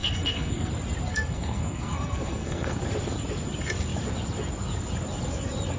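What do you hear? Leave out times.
Outdoor rural ambience: insects droning steadily and high-pitched.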